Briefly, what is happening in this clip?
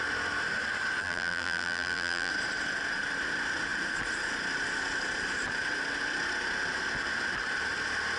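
Racing go-kart running at speed through lap after lap: a loud, steady high-pitched whine that barely changes.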